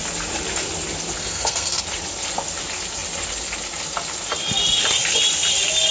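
Hot oil sizzling steadily around potato and eggplant slices shallow-frying in a steel pot, with scattered crackles and a few louder pops about two seconds in.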